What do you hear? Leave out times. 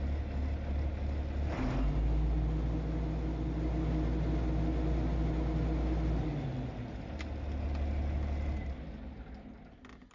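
John Deere 4430's six-cylinder turbo diesel running from cab, just fired up after an oil change to bring up oil pressure with fresh warm oil.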